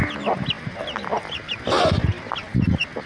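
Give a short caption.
Chickens clucking.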